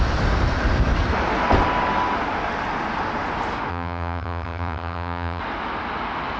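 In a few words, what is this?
ambulance siren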